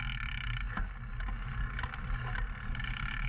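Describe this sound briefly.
Raw on-bike sound of a downhill mountain bike descending a dirt trail: tyres and frame clattering and rattling over rough ground, with a heavy rumble of wind on the action-camera microphones.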